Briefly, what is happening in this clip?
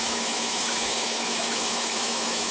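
Kitchen tap running steadily into the sink, an even hiss of water that starts abruptly and holds level.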